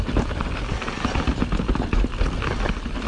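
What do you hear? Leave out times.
Enduro mountain bike descending rough singletrack: a continuous rattle and clatter of the bike jolting over the trail, with tyre noise on dirt.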